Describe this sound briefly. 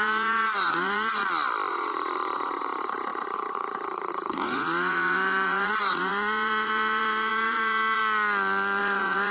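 Stihl chainsaw ripping lengthwise through a squared log in freehand milling, running hard under load.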